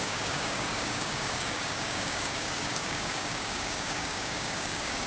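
Steady heavy rain falling onto floodwater and a flooded street, a continuous even hiss.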